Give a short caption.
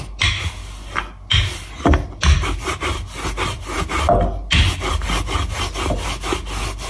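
Wooden rolling pin rolling pastry dough out on a floured countertop: repeated rough rubbing strokes, broken by sharp knocks now and then.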